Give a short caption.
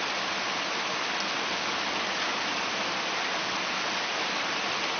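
Steady thunderstorm rain falling, an even hiss.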